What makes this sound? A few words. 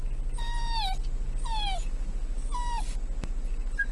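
dog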